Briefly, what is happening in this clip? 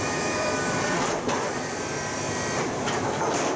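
DB Electrical replacement pump motor on a Fisher Minute Mount 1 snow plow, running on test as it drives the hydraulic pump that works the blade. The electric motor and pump run loud and steady.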